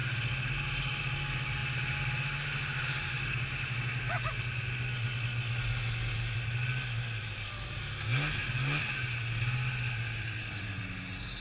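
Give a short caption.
Two-stroke snowmobile engine running under way.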